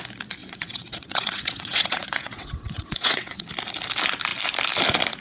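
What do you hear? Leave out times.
The foil wrapper of a Topps baseball card pack being crinkled and torn open by hand, a run of crackling and ripping that is loudest shortly before it stops.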